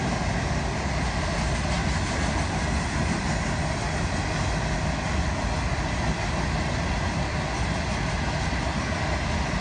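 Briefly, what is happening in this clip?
Freight train rolling past.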